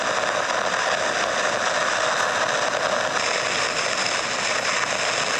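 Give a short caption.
Steady, dense mechanical-sounding noise, a continuous hiss with faint steady tones above it and no pauses.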